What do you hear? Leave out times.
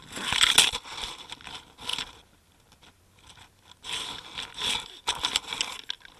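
Crunching and scraping against an underwater camera's housing as it shifts over riverbed gravel.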